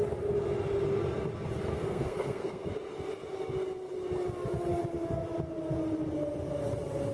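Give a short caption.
Queensland Rail electric suburban train passing close by, its wheels rumbling on the rails.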